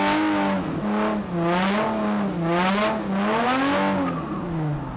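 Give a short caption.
A drift car's engine revving up and down continuously as the throttle is worked.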